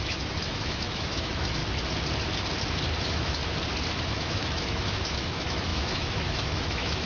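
Steady, heavy rain falling and pattering on surfaces in a storm.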